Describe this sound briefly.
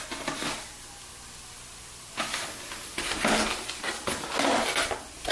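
Plastic packaging bags crinkling and rustling in irregular bursts as they are handled and a bagged cable is pulled out of a cardboard box.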